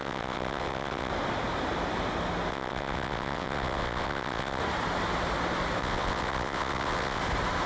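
Steady rush of water pouring over a river weir, an even, unbroken roar of falling water.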